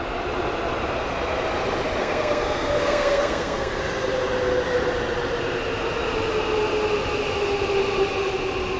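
Another electric train pulling into the station alongside, braking. Its traction motors whine in several tones that fall slowly and steadily in pitch as it slows, over the rumble of its wheels on the rails.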